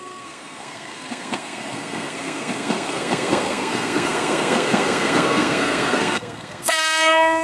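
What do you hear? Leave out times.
KRL commuter electric trains: a JR 205-series train running past with steady rumble and wheel clatter.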